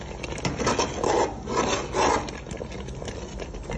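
Metal spoon scraping against a cooking pot as thick soup is stirred: several rasping strokes in the first half, quieter near the end.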